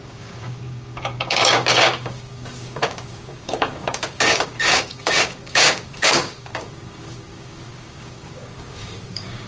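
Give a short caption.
Metal bracket parts clicking and clattering as they are handled and fitted.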